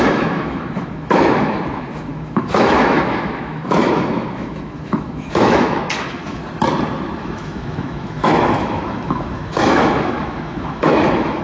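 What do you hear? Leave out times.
Tennis ball rally.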